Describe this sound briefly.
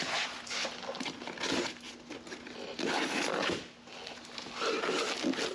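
A cardboard shipping box being opened and unpacked: irregular rustling, crinkling and scraping of cardboard and packing material.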